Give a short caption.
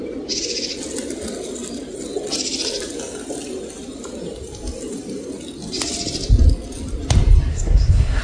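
Outdoor ambience.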